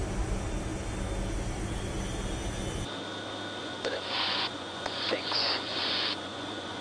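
Steady drone of the C-130J Super Hercules' turboprop engines and propellers heard inside the cockpit. About three seconds in it cuts to a thinner intercom-style sound: a steady low hum, a few clicks and several short bursts of hiss.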